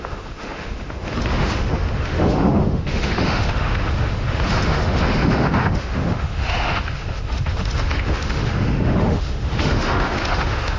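Mountain bike riding down a dirt trail: continuous rumble and rattle of tyres and bike over rough ground, with wind buffeting the helmet camera's microphone. It gets louder about a second in.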